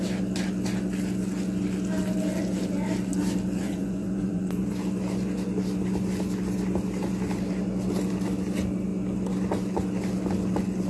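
A steady machine hum, with light scattered clicks of a hand wire whisk against a plastic bowl as milk powder is beaten into water.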